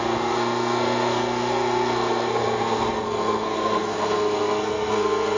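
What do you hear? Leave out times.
Motorcycle engine of a home-built dune buggy running at a steady fast idle just after its first start.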